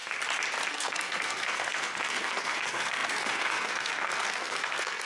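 Audience applauding, a dense, even clapping of many hands.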